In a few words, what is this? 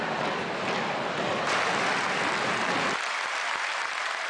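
crowd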